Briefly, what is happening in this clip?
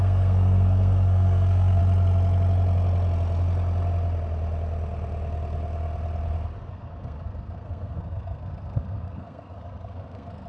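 2007 John Deere 6520 tractor's diesel engine running as it drives.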